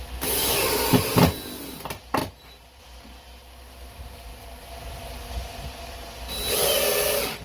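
DeWalt cordless drill running in two bursts of about a second each, driving screws through a plastic toilet flange into a plywood subfloor, with a couple of sharp clicks between them.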